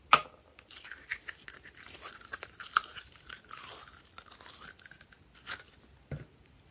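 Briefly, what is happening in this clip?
Purple glitter slime handled by hand: pulled from a plastic tube and stretched, giving sticky crackles and clicking pops.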